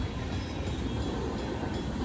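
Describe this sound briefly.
Freight cars of a long Union Pacific mixed freight train, including hoppers, boxcars and tank cars, rolling past at speed. The wheels on the rails make a loud, steady rumble.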